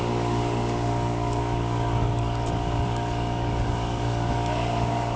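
Small boat's motor running steadily at cruising speed, a constant drone.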